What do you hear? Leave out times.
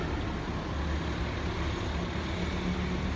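Busy road traffic: the steady hum of bus and auto-rickshaw engines.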